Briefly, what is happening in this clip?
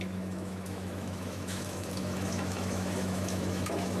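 Flour-dusted mahi-mahi fillets sizzling and crackling as they sauté in a little olive oil in a frying pan.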